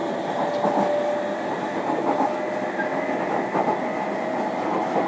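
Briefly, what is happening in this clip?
JR Kyushu 305 series electric train running, heard from inside motor car MoHa 305-106: steady rolling noise of wheels on rail, with a faint, thin, high whine held through it.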